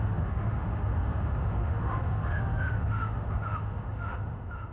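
Boeing 737-800's CFM56-7B turbofans rumbling low as the jet climbs away after takeoff, fading over the last second or so. Over it, a bird gives a series of about six short calls, roughly two a second, starting about two and a half seconds in.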